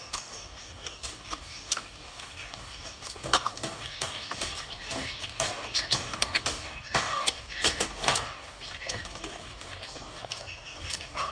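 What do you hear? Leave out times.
Close-up eating sounds: irregular wet chewing and lip smacks on grilled chicken, mixed with a metal spoon tapping and scraping on the plate.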